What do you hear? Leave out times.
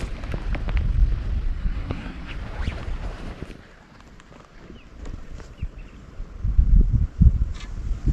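Wind buffeting the microphone in a low, gusting rumble, with a few light rustles and steps on dry reeds and sand.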